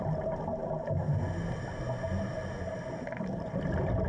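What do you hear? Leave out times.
Scuba regulator breathing underwater.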